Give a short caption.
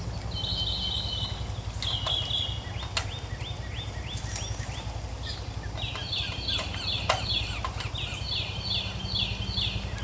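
A bird singing in runs of quick, repeated downslurred notes, several runs in turn.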